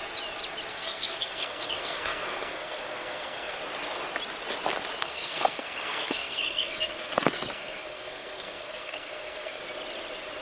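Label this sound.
birds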